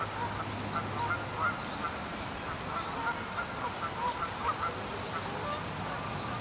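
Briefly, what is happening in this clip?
Newly hatched mute swan cygnets peeping.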